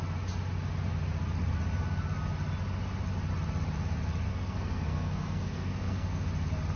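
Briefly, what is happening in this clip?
Diesel commuter train heard from inside the carriage.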